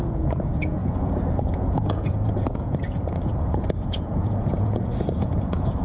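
Pickleball paddles striking the hollow plastic ball during rallies: irregular sharp pocks, a few a second, from the near court and neighbouring courts, over a steady low rumble.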